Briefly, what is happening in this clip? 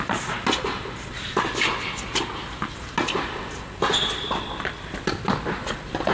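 Tennis rally in a large indoor tennis hall: sharp pops of racket strings striking the ball and of the ball bouncing, spaced irregularly, with footsteps on the court surface.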